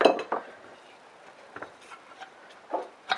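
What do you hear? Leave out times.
Irregular light metallic clicks and knocks as a stuck exhaust valve is worked back and forth in the valve guide of a Briggs & Stratton flathead engine block, being freed with penetrating oil.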